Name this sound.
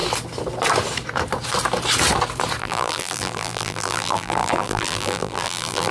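plastic sleeve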